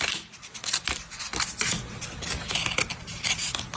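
Magic: The Gathering trading cards, some of them foil, being slid and flicked past one another in the hands: quiet papery rubbing with a few crisp clicks as cards snap free.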